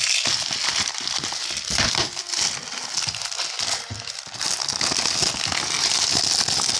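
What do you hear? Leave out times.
Crinkling and rustling of a DVD case and its packaging being handled, with scattered sharp clicks and taps.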